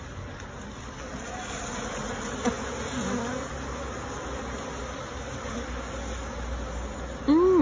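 A mass of honeybees buzzing steadily around an opened hive with frames full of bees.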